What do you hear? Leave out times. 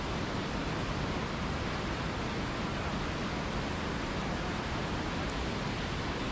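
Whitewater rapid on a steep mountain river: a steady, dense rush of water pouring over rocks and a drop, with no let-up.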